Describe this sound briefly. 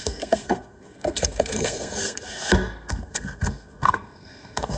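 Handling of an oil sample bottle and its black plastic mailing container: the paper sample form rustles and plastic rubs as the wrapped bottle is pushed into the container.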